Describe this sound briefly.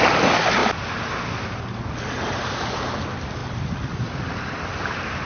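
Small waves washing onto a sandy beach, rising and falling in slow swells, with wind gusting on the microphone and a few short clicks.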